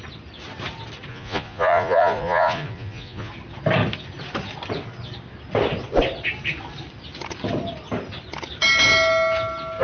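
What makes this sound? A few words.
chicken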